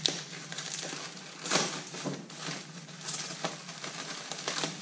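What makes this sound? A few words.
plastic packaging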